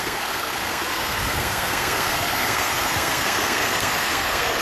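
Steady rush of flowing creek water, an even hiss that swells slightly over the seconds, with one faint tick about four seconds in.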